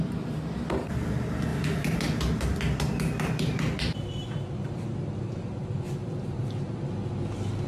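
Sharp knocks from food preparation: one about a second in, then a quick run of about ten, roughly four a second, over a steady low hum.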